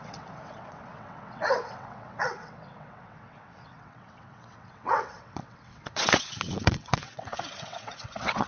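A dog barks three short times, each bark dropping in pitch. These are followed by a run of loud thumps and scuffling during play with a ball.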